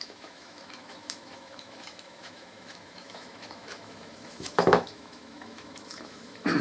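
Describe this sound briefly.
Eating at the table: a fork clinking and scraping on a plate, with soft chewing.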